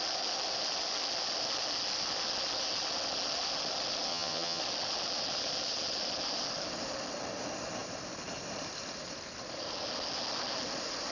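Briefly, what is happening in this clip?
Onboard sound of a motorcycle engine at speed on a race track, with wind rushing over the camera.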